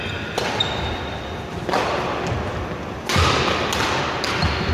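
Badminton rally: sharp knocks of rackets striking the shuttlecock, about five over the stretch, the loudest a little past the middle, each ringing briefly in the hall's echo. A brief high shoe squeak on the wooden court floor early on.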